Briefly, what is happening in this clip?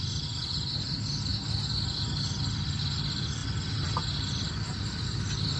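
Insects calling in the surrounding field.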